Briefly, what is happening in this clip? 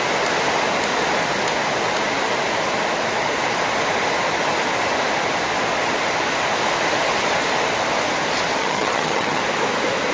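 A steady, even hiss that holds at one level throughout, with no clear change of its own when the welding arc is lit.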